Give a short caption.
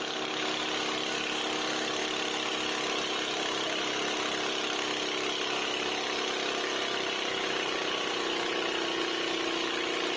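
Garden tractor engine idling steadily.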